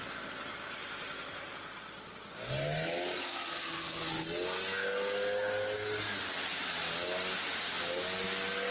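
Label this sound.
scooter engine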